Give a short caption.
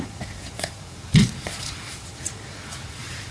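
Plastic spoon clicking and scraping against a small glass bowl and a plastic jar while scooping cocoa powder.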